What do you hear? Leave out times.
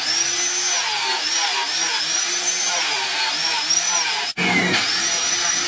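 Electric angle grinder with a flap disc sanding a wooden knife handle, its whine wavering up and down in pitch as the disc bears on the wood.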